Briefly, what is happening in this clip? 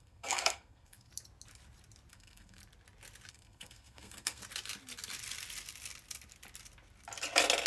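Diamond painting canvas and its plastic cover film crinkling and rustling as it is handled, with small clicks as binder clips are fastened along its top edge.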